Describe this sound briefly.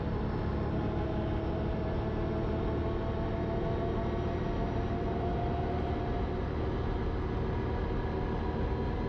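Quad ATV engine running under way.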